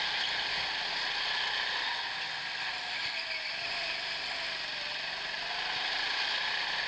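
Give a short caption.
Go-kart running at speed, heard from on board: its motor pitch rises and falls as it slows for the bends and speeds up again, over a steady rattling, mechanical noise with a few knocks from the chassis.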